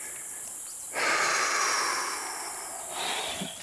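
A man's heavy, out-of-breath exhale: a long breathy sigh starting about a second in and fading away, then a shorter breath with a brief grunt near the end, over a steady high hiss.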